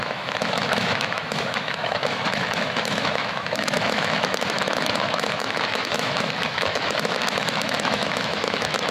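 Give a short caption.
Dense barrage of aerial fireworks: many shells bursting at once, a continuous mass of crackling and bangs with no let-up.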